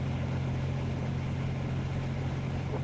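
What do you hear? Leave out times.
Car interior driving noise: the engine's steady low drone with tyre and road noise on a wet, slushy snow-covered highway, heard from inside the cabin.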